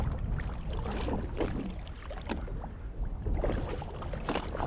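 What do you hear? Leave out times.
Sea water slapping and splashing against the side of a fishing boat's hull, in irregular strokes over a steady low rumble.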